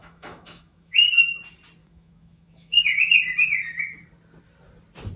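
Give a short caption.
Cockatiel whistling over and over.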